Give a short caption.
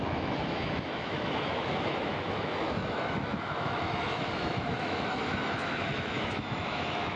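Jet noise from a Boeing 737-800's two CFM56-7B turbofan engines on a low display pass.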